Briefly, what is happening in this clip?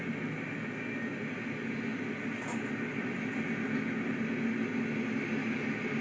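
Freight train of tank cars rolling past, a steady, even rumble and rattle heard thinly through a computer's speaker.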